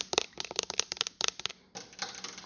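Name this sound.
fingernail tapping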